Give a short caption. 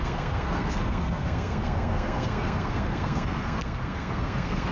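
City street sounds: road traffic running, with people talking in the background.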